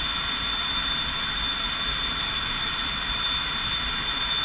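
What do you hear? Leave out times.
Aircraft turbine engines running with a steady high whine, heard from the cockpit as the plane rolls along the runway after landing.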